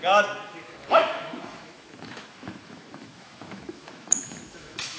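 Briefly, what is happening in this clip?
Voices calling out in a large, echoing sports hall.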